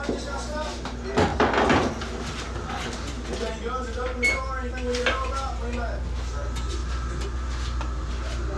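Oven door of an electric range pulled open, a few clunks and rattles about one and a half seconds in, with a steady low hum under it.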